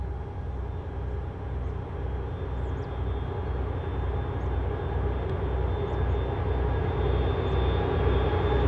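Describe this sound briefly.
Twin-section 2M62U diesel locomotive's two-stroke V12 diesel engines running as it hauls a tank-car train past.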